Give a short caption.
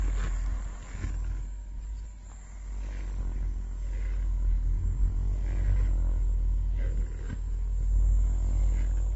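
A silicone facial cleansing brush rubbed over a fluffy microphone cover.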